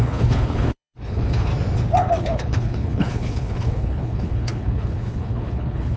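Steady low hum with a few faint clicks, cut to silence for a moment about half a second in, and a brief higher call or squeak about two seconds in.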